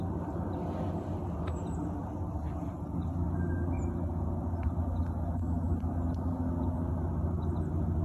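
A motor vehicle engine running steadily, a low rumble with a constant hum, growing slightly louder about three seconds in.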